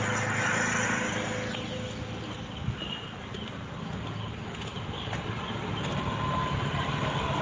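Engine hum and road noise from a moving vehicle. It eases slightly in the middle and builds again near the end, with a small knock about three seconds in.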